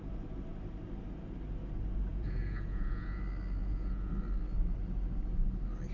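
Ford Transit 2.4 TDCi four-cylinder diesel van running on the road, with engine and road rumble heard inside the cab, growing louder from about one and a half seconds in as it is gently accelerated. The engine is being nursed along below 2000 rpm with a fault the owner puts down to a clogged diesel filter, which drops it into limp mode under too much throttle. A faint high whine runs through the middle.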